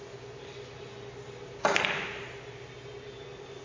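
Pool balls knocking together: one sharp clack about two seconds in, followed by a short rattling decay. A steady low hum runs underneath.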